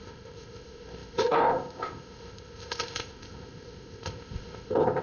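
A knife and hands working a rabbit carcass on a table, cutting the hide away from a foot joint: a few short knocks and scrapes, the loudest about a second in, with sharp clicks around the middle and another knock near the end.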